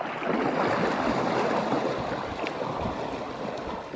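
Water splashing and churning as a person plunges into a muddy channel and wades quickly through it. Loudest from about half a second to two seconds in, then gradually easing.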